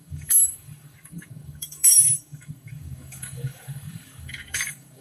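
Steel spanner clinking on the bolts and steel of a tractor clutch pressure plate as the pressure-plate bolts are tightened: three sharp metallic rings, about half a second in, the loudest at about two seconds, and one near the end.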